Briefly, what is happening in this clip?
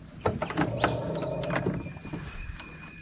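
Handling noise in a small fishing boat: scattered clicks and knocks of rod and gear.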